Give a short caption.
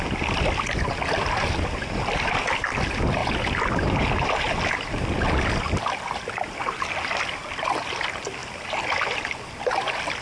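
Nordkapp sea kayak being paddled: the paddle blades dip and splash with dripping water, and water slaps along the hull.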